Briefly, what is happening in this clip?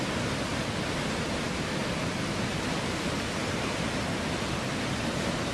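Steady roar of rushing white water at Murchison Falls on the Victoria Nile.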